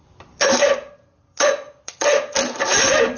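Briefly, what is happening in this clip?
Electric starter cranking an Evinrude 60 HP two-cylinder two-stroke outboard powerhead in five short bursts.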